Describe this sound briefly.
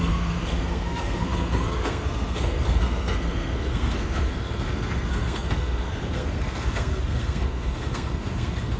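Kawasaki R211A subway train pulling away and picking up speed.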